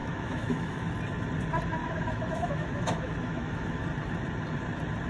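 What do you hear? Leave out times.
Steady low rumble of storm wind and road traffic on a snow-covered street, with vehicles driving through drifting snow.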